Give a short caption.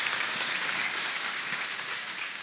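Audience applauding.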